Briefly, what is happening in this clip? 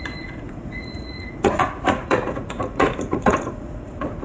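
Handling sounds at a single-serve pod coffee maker.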